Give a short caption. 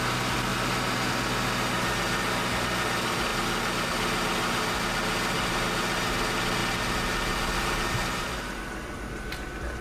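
A 2007 Lincoln Town Car's V8 engine idling steadily, heard from underneath the car. It runs so the power steering system is pressurised while the newly replaced pressure switch is checked, and the switch does not leak.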